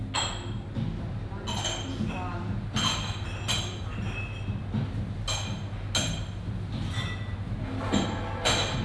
Berlin, Möbel Olfe - Möbel Olfe: Ouverture, Sonntag 15.07, 21:45
abend, sommerliche stimmung, das möbel olfe öffnet gerade, platz an der tür, klänge von innen und aussen
evening, summer, pub opens, at the door, sounds from in and outdoors